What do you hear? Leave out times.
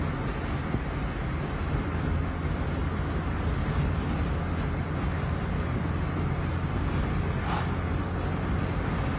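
Car driving at road speed heard from inside.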